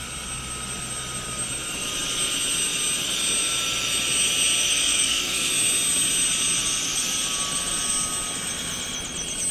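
Helicopter on the ground with its engine running and rotor turning: a loud rushing wash with a steady high whine. It grows louder about two seconds in.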